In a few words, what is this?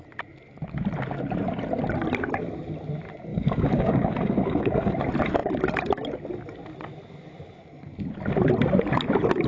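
scuba bubbles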